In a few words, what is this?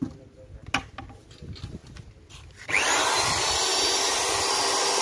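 paddle mixer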